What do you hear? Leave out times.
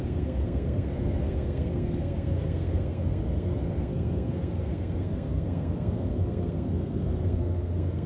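Ryko SoftGloss XS soft-touch rollover car wash working over the car, heard from inside the cabin as a steady, muffled low rumble of its spinning foam brushes and water spray.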